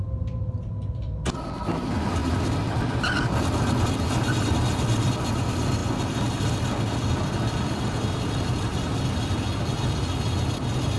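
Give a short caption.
DoAll vertical bandsaw with a freshly fitted blade running and cutting slowly through thick steel plate: a steady hiss over a low motor hum.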